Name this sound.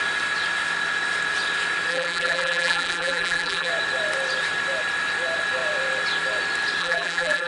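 bird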